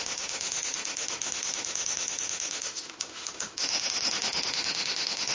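Hammer tapping rapidly on a wooden dowel, about seven light taps a second, driving a rust-seized piston out of a drum brake wheel cylinder clamped in a vise. The tapping breaks off briefly about three seconds in, then resumes.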